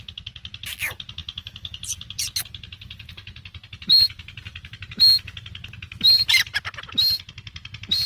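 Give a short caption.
A teetar (francolin) calling.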